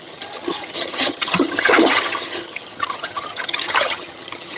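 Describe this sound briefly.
Water trickling and splashing as the wet rope of a cast net is hauled in hand over hand from a pond.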